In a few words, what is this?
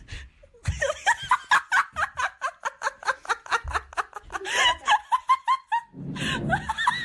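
laughter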